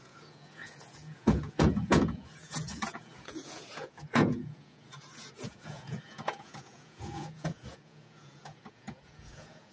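A wooden board knocked into place against a timber frame: three quick knocks about one and a half seconds in, a single louder knock at about four seconds, then faint clicks and scrapes of wood being shifted.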